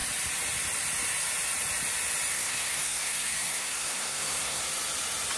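Dyson hair styler running with a steady rush of air from its high-speed motor. It keeps running at a low mains voltage of about 186 V instead of cutting out.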